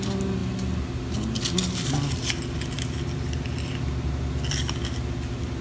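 Scattered faint clicks and taps of small hard objects being handled, over a steady low hum, with a short hummed 'mm-hmm' near the start.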